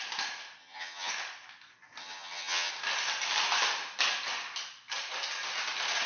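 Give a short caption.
A puppy playing with a plastic toy ball on a tiled floor, mouthing and pushing it. Scattered light clicks and taps come first.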